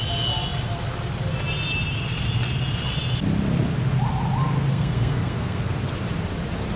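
Steady low rumble of vehicle engines and traffic, with a few high whistling chirps over it: one about half a second in, a longer one from about two to three and a half seconds, and a short one near the end.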